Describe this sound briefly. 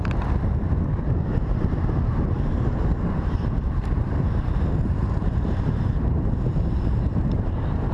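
Wind buffeting the microphone of a camera on a moving bicycle: a steady low rumble.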